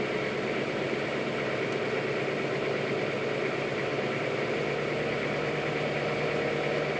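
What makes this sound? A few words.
truck engine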